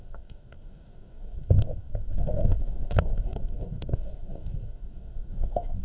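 Muffled underwater noise from a camera held below a river's surface: low rumbling water movement with scattered sharp clicks and knocks. It grows busier and louder about one and a half seconds in, and there is a heavy low thump near the end.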